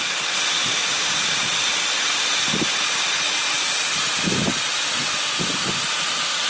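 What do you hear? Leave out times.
Pressure washer running, its lance jetting water into a bucket of potatoes to scour the skins off.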